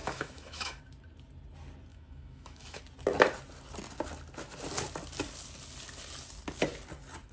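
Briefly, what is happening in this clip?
Cardboard packaging being opened and unpacked by hand: paper wrapping rustling and tearing, and cardboard inserts sliding and scraping, broken by sharp knocks.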